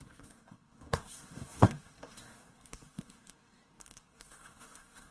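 Packaging being handled and torn while a boxed graphics card is unpacked: rustling and tearing, with a sharp knock about half a second in and a louder one about one and a half seconds in.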